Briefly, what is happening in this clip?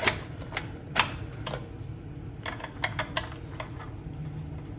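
Scattered sharp clicks and taps of small parts being handled and fitted on a snowblower during reassembly.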